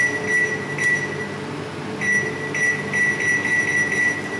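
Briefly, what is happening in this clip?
Samsung MS23K3513AW microwave's control panel beeping as its buttons are pressed: a few short high beeps, a pause, a few more.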